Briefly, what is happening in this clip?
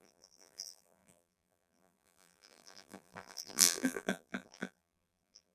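A dog and a cat play-fighting on a bed.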